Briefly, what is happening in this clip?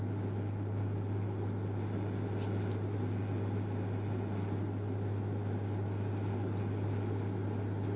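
Cabin noise of a Bombardier Q400 turboprop climbing after takeoff: the steady, loud drone of its propellers, a deep even hum over engine and airflow rush, heard from a window seat beside the engine.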